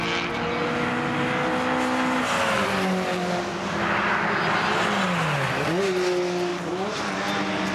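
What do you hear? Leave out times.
Classic racing cars' engines at speed on a circuit.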